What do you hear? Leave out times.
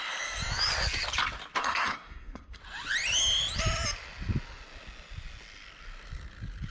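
Small 1/18-scale electric RC car's motor and gear transmission whining, the pitch rising steeply each time it accelerates, several runs in a row with pauses as it eases off.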